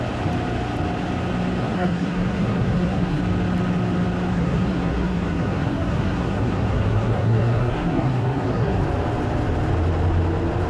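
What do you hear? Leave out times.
Rubber-tyred airport people-mover train running through its tunnel: a steady rumble and hum.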